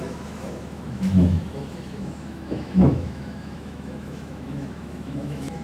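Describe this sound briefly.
Indoor tennis hall ambience: a steady ventilation-like hum with a constant higher tone, scattered sharp tennis ball hits and bounces from the courts, and brief shoe squeaks on the court surface.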